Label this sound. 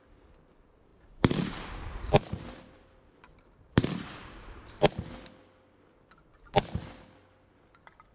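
rifle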